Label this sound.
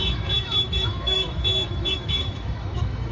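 car horn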